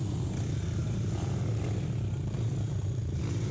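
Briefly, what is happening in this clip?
Dirt-bike engines running at a motocross start line, with a steady low idle throughout.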